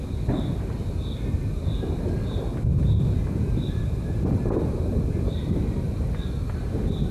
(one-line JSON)
{"title": "Linden, Randburg, South Africa - New Year Celebrations in suburban Johannesburg 2022", "date": "2021-12-31 23:56:00", "description": "New Year 2022. EM 172's on a Jecklin Disc via SLC-1 to Zoom H2n", "latitude": "-26.14", "longitude": "28.00", "altitude": "1624", "timezone": "Africa/Johannesburg"}